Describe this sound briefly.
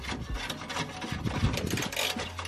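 Irregular clicks, rattles and scraping as hands work fasteners loose on an underbody panel of a Toyota GR86, plastic and metal knocking and rubbing.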